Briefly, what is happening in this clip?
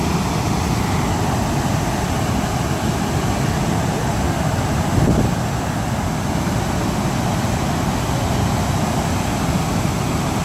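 Steady rush of river water pouring over a dam spillway and churning in the tailwater below.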